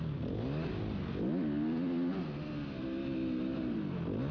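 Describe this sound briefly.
Motocross dirt bike engine running loud, its pitch rising and falling again and again as the throttle is opened and shut around the track.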